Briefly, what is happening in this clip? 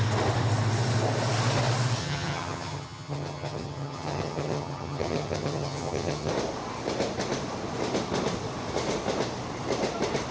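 WDP-4D diesel locomotive, with its EMD 16-cylinder two-stroke engine, passing at speed.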